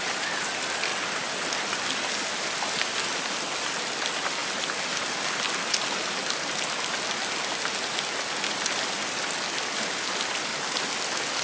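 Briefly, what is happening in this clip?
Steady rain falling on forest leaves, an even hiss dotted with sharper individual drips.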